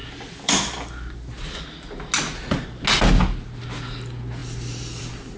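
Wall rocker light switches clicked, then a few more knocks and a heavier thump about three seconds in, over a low steady hum.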